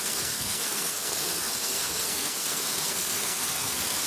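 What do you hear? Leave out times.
Wet-weather waterfall pouring over a rock bluff, swollen by heavy rain.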